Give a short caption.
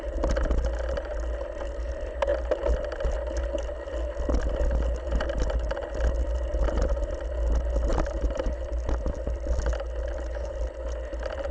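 Mountain bike ridden fast along a bumpy dirt trail, heard from a camera mounted on the bike: a steady low rumble with frequent rattles and knocks as the wheels jolt over roots and bumps.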